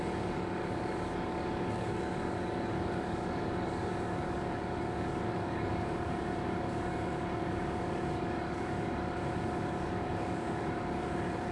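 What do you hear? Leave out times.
Wood lathe switched on with a click.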